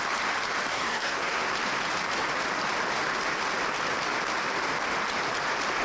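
Steady applause from the legislators in the chamber, many hands clapping at once.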